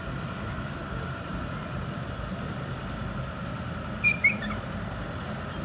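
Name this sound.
tractor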